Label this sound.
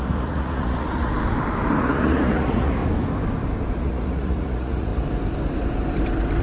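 traffic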